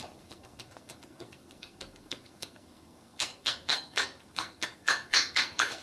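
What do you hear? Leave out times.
Hand percussion massage.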